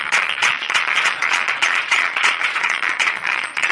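People applauding: many hand claps close together, steady throughout.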